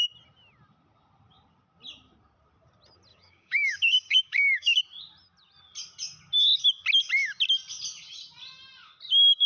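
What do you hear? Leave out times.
Oriental magpie-robin singing.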